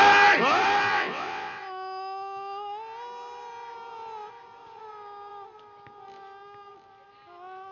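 Loud, echoing theatrical laughter: a run of 'ha' bursts, each falling in pitch, for about two seconds. It gives way to one long, wavering held note that fades slowly.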